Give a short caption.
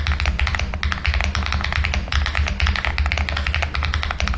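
Furycube F75 mechanical keyboard, stock and unmodified, with factory-lubricated Matcha Latte V2 switches on a polycarbonate plate, being typed on quickly and continuously. There are a couple of brief pauses in the typing.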